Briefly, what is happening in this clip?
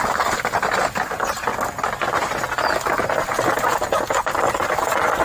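Ducks feeding from shallow trays of grain, their bills rapidly dabbling and clicking against the feed and the trays in a dense, continuous patter.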